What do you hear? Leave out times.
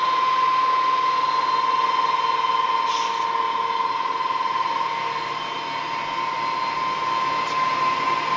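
Summit 28" x 120" engine lathe running under power.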